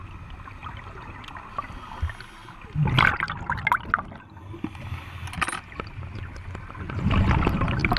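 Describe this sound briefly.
Scuba regulator breathing underwater.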